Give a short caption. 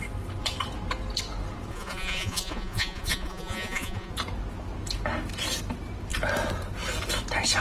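Close-up chewing and smacking of braised pork trotter: irregular wet mouth clicks and smacks, with a few louder ones scattered through.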